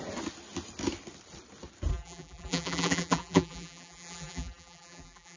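Clear plastic wrapping crinkling and rustling inside a cardboard box as a foam figure is pulled out of it, with a loud burst of crinkling and sharp snaps about two and a half seconds in.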